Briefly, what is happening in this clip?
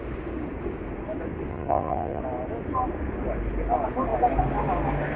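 Street traffic: a steady low rumble of vehicles.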